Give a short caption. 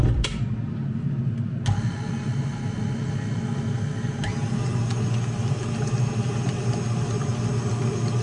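Electric mixer running steadily, whipping egg whites with salt and sugar.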